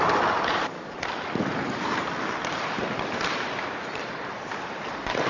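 Hockey skates scraping and carving on rink ice, with a couple of sharp knocks of stick and puck, the loudest near the end.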